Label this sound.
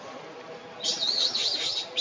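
animal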